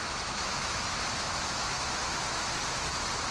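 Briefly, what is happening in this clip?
Steady rush of wind over a camera mounted outside a Maule M5-180C light aircraft in flight.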